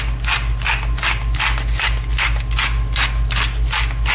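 Hand-twisted pepper grinder crunching peppercorns, a steady run of short grinding rasps at about three a second.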